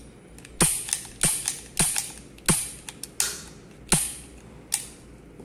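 Taurus G2C pistol being dry-fired over and over: about seven sharp metallic trigger clicks, roughly one every 0.7 s, most followed by a fainter click.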